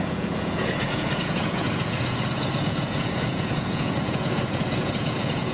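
Boeing B-17's Wright R-1820 Cyclone radial piston engines idling on the ramp: a steady, rough low rumble made of fast firing pulses. The bomber is partway through its engine start, with not all four engines yet running.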